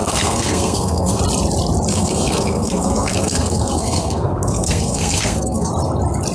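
Runny mud slurry poured from a small plastic tub onto a pile of stones and soil, trickling and dripping faintly and steadily.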